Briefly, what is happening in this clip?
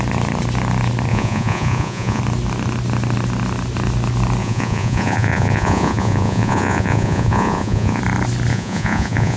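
Ten-week-old kitten purring softly and steadily.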